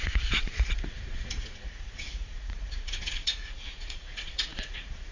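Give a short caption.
Balls being rolled on the lanes of a carnival horse-racing arcade game.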